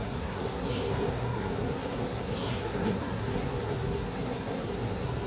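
Honey bees humming steadily from a mass of bees covering an open hive frame.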